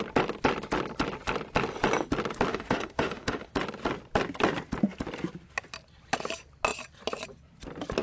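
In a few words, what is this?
cleaver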